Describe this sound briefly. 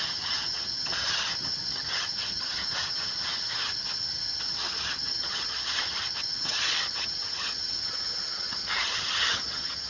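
Fingertip rubbing across the frosted fly of an MSR tent, tracing letters and a heart: a series of short scratchy swishes.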